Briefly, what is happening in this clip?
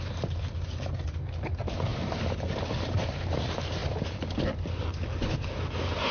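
Hands opening the flaps of a cardboard shipping box and rummaging through foam packing peanuts.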